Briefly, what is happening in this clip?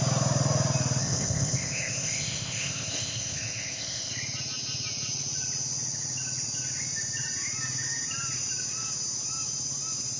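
Steady high-pitched insect chorus.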